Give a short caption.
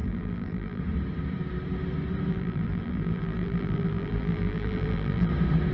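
Suzuki Bandit 1200 inline-four motorcycle at road speed: the engine runs under heavy, rumbling wind noise on the microphone.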